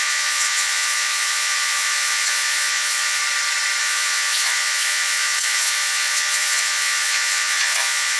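A steady hum of several held tones, with a few faint metallic clicks from a tap and tap handle being worked by hand in a steel part.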